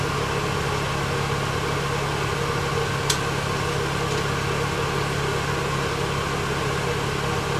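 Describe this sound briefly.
Steady engine and drivetrain hum heard from inside an Alexander Dennis Enviro400 double-decker bus, a low drone that holds even throughout.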